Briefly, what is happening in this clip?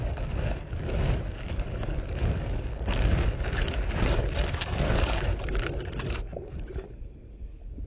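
Muffled water noise picked up by an underwater camera near the surface, with sloshing and gurgling throughout.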